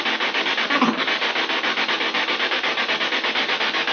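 Radio spirit box (ghost box) sweeping through stations: a steady, loud, rapidly chopped static hiss, pulsing about ten times a second, with a brief snippet of tone about a second in.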